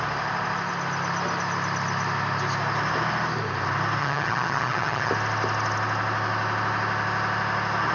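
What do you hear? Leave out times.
An AVGP Cougar's Detroit Diesel engine running steadily at low speed as the armoured car slowly pushes a towed truck, its note shifting slightly a few times.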